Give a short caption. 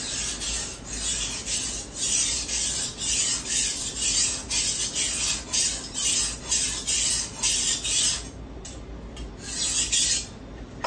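Kitchen knife blade stroked back and forth on a water-wetted whetstone.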